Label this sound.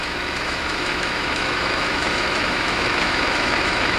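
film playback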